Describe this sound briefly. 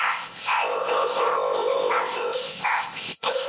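Meat and vegetables sizzling steadily in a hot frying pan.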